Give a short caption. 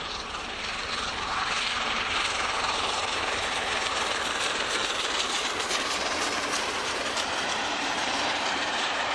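A steam locomotive hauling a train of coaches passes at speed on the main line.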